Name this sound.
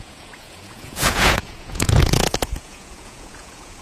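water splash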